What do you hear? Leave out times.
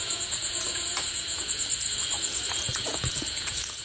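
Close-up eating sounds of rice and fish curry eaten by hand: wet chewing, lip smacks and many small clicks. A steady high-pitched whine runs underneath.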